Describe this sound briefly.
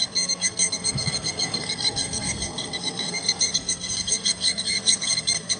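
An animal's rapid, high-pitched chattering call.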